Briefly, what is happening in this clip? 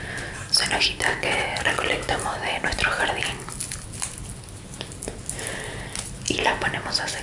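Soft whispering, with scattered light clicks and rustles of small objects being handled in a woven rope basket.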